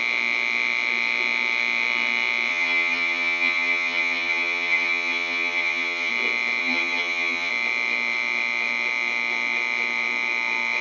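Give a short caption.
Mini solid-state Tesla coil kit powered on, giving off a steady high-pitched electrical buzz made of several fixed tones.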